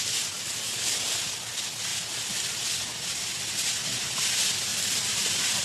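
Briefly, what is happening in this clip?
Steady outdoor background noise: an even hiss with a low hum underneath, with no distinct event standing out.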